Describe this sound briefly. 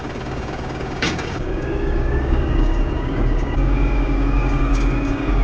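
John Deere 5085M tractor's diesel engine running, heard from inside the cab, in several cuts at different engine speeds.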